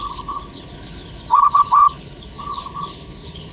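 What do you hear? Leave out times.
Zebra dove (perkutut) cooing.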